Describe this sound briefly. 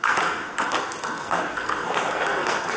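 Table tennis balls clicking in a rapid, steady run of paddle hits and table bounces during a fast multiball-style drill.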